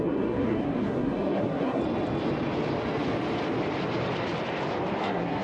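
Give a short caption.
Jet noise from a Kawasaki T-4 jet trainer's twin turbofan engines as it flies past.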